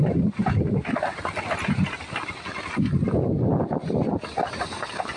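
Wind buffeting the microphone of a moving vehicle in uneven gusts, with the vehicle's engine running underneath.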